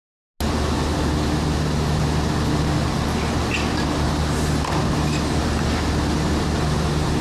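Tennis ball struck by a racket during practice: a few sharp pops, the clearest about four and a half seconds in, over a steady low hum and hiss. The sound cuts out completely for about half a second near the start.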